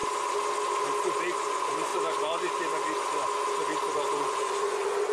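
Mercedes M113 5.0-litre V8 idling smoothly and steadily, with a constant whine running through it.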